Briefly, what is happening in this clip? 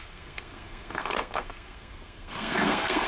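A cardboard box being handled and opened: a few light clicks and taps, a short scrape.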